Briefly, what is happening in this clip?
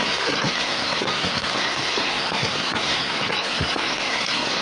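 Rain falling: a steady hiss with many irregular sharp drop ticks throughout.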